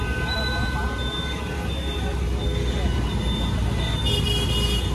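Steady road and engine noise from riding pillion on a motorbike taxi through city traffic, with wind rumbling on the microphone and short horn toots from the traffic around.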